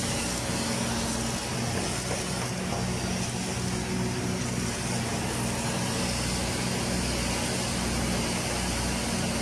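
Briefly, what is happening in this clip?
Steady low hum of running welding machinery.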